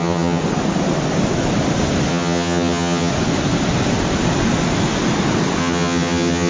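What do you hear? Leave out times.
Steady rush of a rocky stream, water cascading over boulders.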